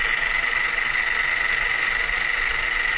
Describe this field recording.
Hydrofon - nagranie z nabrzeża.